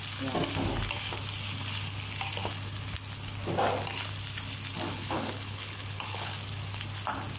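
Egg fried brown rice sizzling in a hot pan as a wooden spatula stirs and scrapes through it, with a steady hiss and scattered knocks of the spatula against the pan, the sharpest about 3.5 and 7.2 seconds in.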